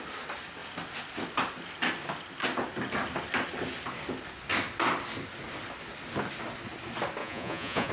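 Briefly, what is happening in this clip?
Irregular knocks, taps and clatter of food-preparation handling on a work surface, a few sharper knocks standing out.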